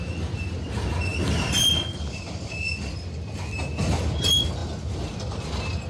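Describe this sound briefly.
Coal hopper cars of a freight train rolling past close by: a steady low rumble of steel wheels on rail.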